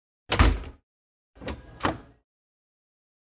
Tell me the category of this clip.
Sound effects > Objects / House appliances